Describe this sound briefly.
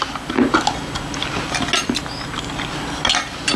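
Scattered light clicks and taps of small metal parts: an opened Kodak Retina I camera body and small hand tools being handled and set down, about seven or eight separate ticks.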